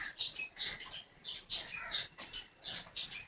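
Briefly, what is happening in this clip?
Fingertips rubbing a gritty sugar, coffee and honey face scrub over the skin in quick back-and-forth strokes.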